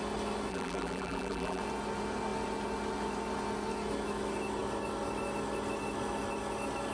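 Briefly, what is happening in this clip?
Hensley Super Auger bulk feed trailer's hydraulically driven unloading auger running steadily during a timed unload.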